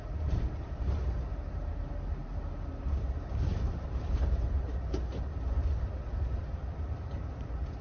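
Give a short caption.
Mitsubishi Fuso Aero Ace bus heard from inside the cabin while driving: a steady low engine and road rumble.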